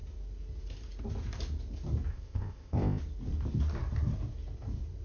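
Kittens romping: quick dull thuds and patters of paws running, landing and pouncing on a rug and rubber floor mat. They start about half a second in and are busiest around the middle.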